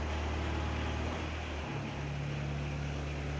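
Kubota turbo diesel engine of a Navigator RT5500 truck-mounted forklift running steadily while its hydraulics work the mast up and down; the note changes briefly about two seconds in, with a higher tone joining the hum.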